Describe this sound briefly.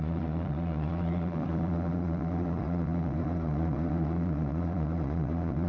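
Steady cabin noise of a Boeing 737-800 in flight, heard inside the cabin: the CFM56-7B engines and the rush of air along the fuselage.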